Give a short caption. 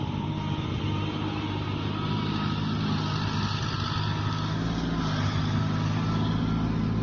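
Kubota compact tractor's diesel engine running under load while pulling a disc harrow through the soil.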